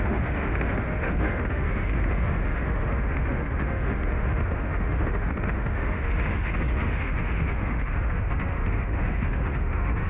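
Steady rumble of a car travelling at highway speed: tyre and wind noise, heaviest in the low end, with no change in pace.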